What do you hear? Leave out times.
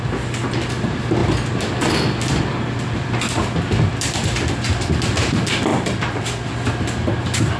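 Dogs play-wrestling on a tile floor: irregular clicking of claws, scuffling and scraping, with sharper knocks now and then.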